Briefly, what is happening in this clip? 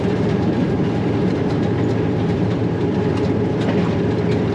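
Cab of a moving ALCO diesel-electric locomotive: the diesel engine drones steadily, with scattered sharp clicks of the wheels over rail joints.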